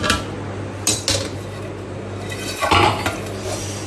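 Metal ladle clinking and knocking against an aluminium cooking pot: several sharp clinks, the loudest about three seconds in.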